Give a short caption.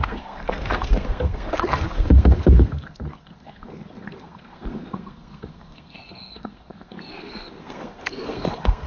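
Kayak paddle strokes.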